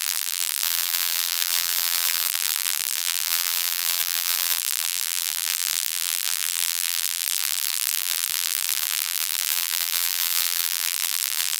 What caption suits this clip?
electric crackle buzz high tension powerline hydro dam
recorded with Sony PCM-D50, Tascam DAP1 DAT with AT835 stereo mic, or Zoom H2
hydro, electric, crackle, dam, powerline